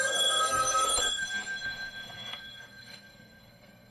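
Corded telephone's bell ringing once for about a second and a half, its ringing tones dying away over the following couple of seconds.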